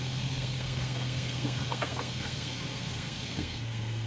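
Steam hissing from the cab of a two-foot-gauge steam locomotive, No. 9 (an 1891 Portland Company engine), with a steady low hum underneath and a few faint clicks about two seconds in.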